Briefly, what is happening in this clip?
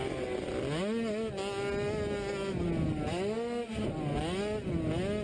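Sport quad's engine revving hard on a dirt track, its pitch climbing and dropping again and again as the throttle opens and closes.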